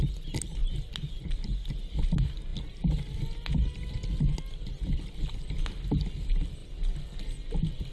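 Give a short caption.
Wooden paddle strokes in seawater beside a sit-on-top kayak.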